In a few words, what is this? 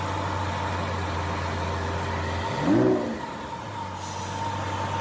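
car engine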